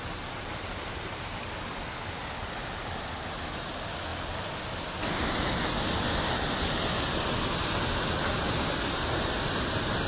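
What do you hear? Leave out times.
Steady rush of running water.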